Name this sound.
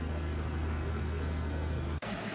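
engine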